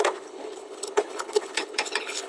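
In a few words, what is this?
hand tools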